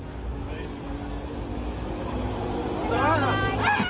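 Low steady rumble of a passing vehicle, then near the end a woman's startled cry breaking into laughter as the hidden bushman jumps out at her.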